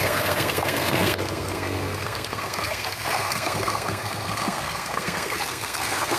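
Water running steadily from a spring's pipe outlet and splashing into a shallow pool and a plastic basin while a person washes under the stream. About one and a half seconds in, the sound turns softer and duller.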